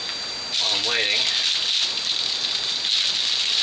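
Hookah being drawn on: the water in the base bubbles and gurgles, with an airy hiss through the hose, starting about a second in.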